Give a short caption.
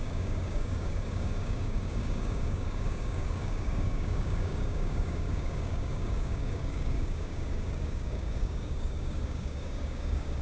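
Suzuki GSX-8S parallel-twin engine running steadily while the motorcycle is ridden along the road, engine still being run in. Heavy wind rush on the microphone covers much of it.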